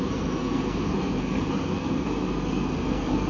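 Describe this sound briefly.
JCB 3DX backhoe loader's diesel engine running steadily at a constant pitch while the backhoe arm digs and swings.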